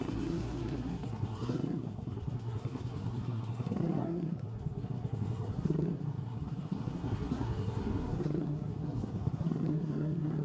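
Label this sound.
motorcycle engine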